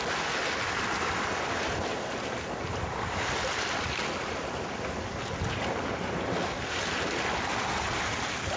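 Wind and waves while sailing: a steady wash of water noise that swells and ebbs every few seconds, with wind rumbling on the microphone.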